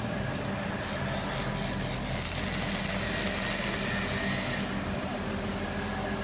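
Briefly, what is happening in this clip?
PESA diesel railcar's engines running with a steady low drone as the train comes in and stands at the platform.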